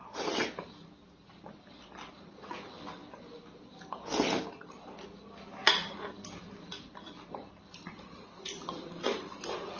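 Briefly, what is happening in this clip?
Close-up eating sounds: a wooden spoon scooping rice porridge and knocking against the metal inner pot of a rice cooker, with mouth sounds of eating. Short clicks and smacks come irregularly, a few louder knocks among them.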